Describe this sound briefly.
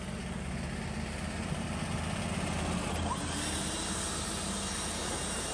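Handheld leaf blower running steadily.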